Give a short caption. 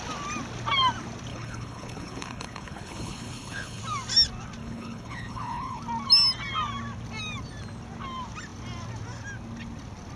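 Gulls calling over open water: a scatter of short, yelping calls.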